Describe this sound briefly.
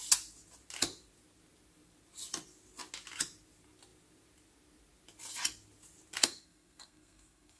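Large, stiff playing-card-style oracle cards being flipped through by hand: about nine short, soft clicks and snaps, irregularly spaced, as cards slide off the stack against one another.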